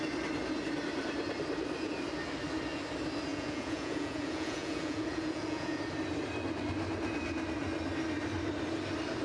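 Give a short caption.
Freight cars of a BNSF intermodal train, trailer-carrying spine cars and double-stack well cars, rolling past at speed: a steady, loud rumble of steel wheels on the rails with an even drone.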